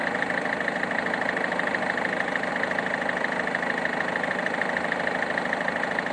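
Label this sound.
diesel engine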